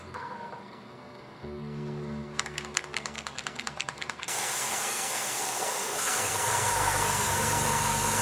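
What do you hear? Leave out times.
Airbrush spraying paint in bursts.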